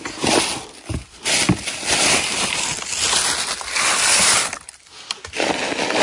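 Dry crunching and crinkling rustle in two spells, broken by a short pause about four and a half seconds in.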